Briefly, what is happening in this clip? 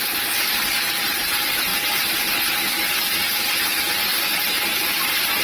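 Jet airliner cabin noise while taxiing: the engines at low power give a steady rushing hiss with a faint, steady whine.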